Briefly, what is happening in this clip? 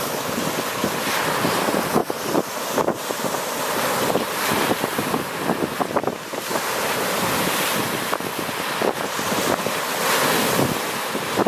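Lake Superior surf breaking and washing on a rocky, pebbly shore in a steady loud rush that swells and eases, with wind buffeting the microphone.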